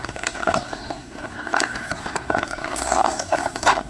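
Hard plastic toy parts clicking and rubbing as hands handle a Play-Doh Cinderella figurine and its skirt mold, with several sharp clicks.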